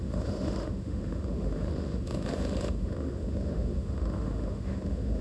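Tabby kitten purring steadily close to the microphone, a low pulsing rumble, with two brief rustling noises over it, about half a second and two and a half seconds in.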